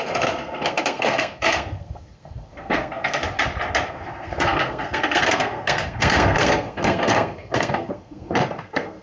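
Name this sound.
knocking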